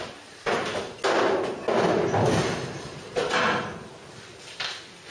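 Metal dashboard frame knocking and clattering against a stripped Ford Cortina Mk3 body shell as it is set in place: several sharp knocks, the loudest between one and two seconds in and another about three and a half seconds in.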